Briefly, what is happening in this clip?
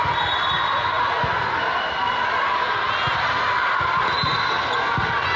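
Indoor volleyball gym: volleyballs being hit and bouncing on the court with repeated knocks, over chatter and calls from players and spectators, echoing in a large hall.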